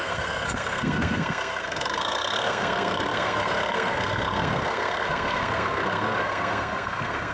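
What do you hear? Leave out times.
Kubota M6040SU tractor's four-cylinder diesel engine running steadily under load while pulling a disc plough through dry ground, with a few sharp knocks along the way.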